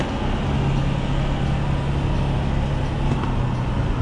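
Street traffic: a vehicle engine hums steadily at a low pitch over a steady hiss.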